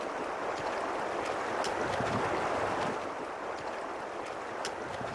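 The Paria River running: a steady, even rush of flowing water, with two faint clicks about one and a half and four and a half seconds in.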